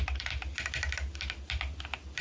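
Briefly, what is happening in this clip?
Fast, continuous typing on a GrayStudio Think6.5 V2 mechanical keyboard with 3204-lubed TEC Zaku switches on a polycarbonate plate, with HammerWorks CRP keycaps: a dense run of key clacks.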